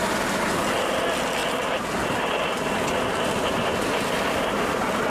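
Loud, steady fireground noise: the diesel engines of fire apparatus running, with a faint steady tone through it and no sharp knocks.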